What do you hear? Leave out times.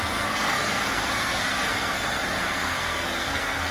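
A Northern Class 150 diesel multiple unit's underfloor Cummins diesel engines running at a station platform.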